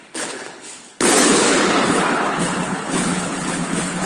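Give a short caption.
Rifle drill team firing blanks in a large hall.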